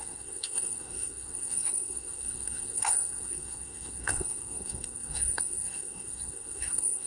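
Forks clicking and scraping on plates, a few short sharp clicks with the loudest about three seconds in, over a steady high-pitched insect drone.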